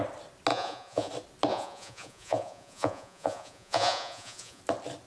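A flat wooden utensil jabbing and chopping through raw ground beef in a plastic bowl: about ten sharp, irregular knocks, roughly two a second, each with a soft squelch of meat.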